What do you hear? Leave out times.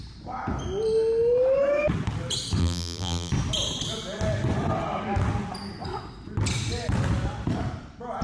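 A basketball dribbled on a hardwood gym floor, a run of sharp bounces with sneakers squeaking in between, echoing in a large hall.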